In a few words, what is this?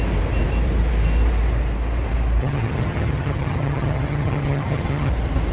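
rumble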